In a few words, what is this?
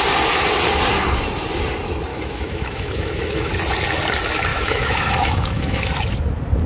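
water pouring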